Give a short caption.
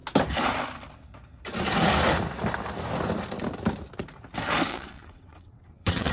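Shovel digging into a pile of white river rock and tipping it into plastic buckets.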